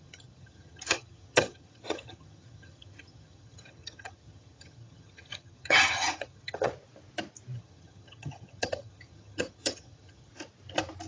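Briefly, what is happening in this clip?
Small plastic and metal parts of a motorized toy train engine being handled and fitted together: scattered light clicks and taps.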